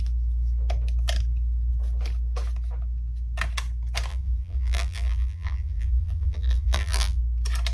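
Light, irregular clicks, taps and scrapes of fingers and small tools handling the internal parts of an opened MacBook Pro, over a steady low hum.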